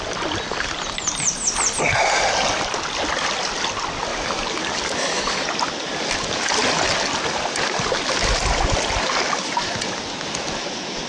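Flowing, sloshing river water close to the microphone. A sudden loud hit comes a little under two seconds in, and a few low thumps follow later.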